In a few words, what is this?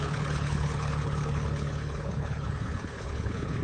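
combine harvester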